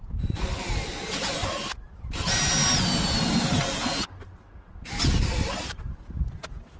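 Cordless drill drilling holes in the plywood foredeck for the fairlead bolts, run in four short bursts with brief pauses between, the last starting near the end.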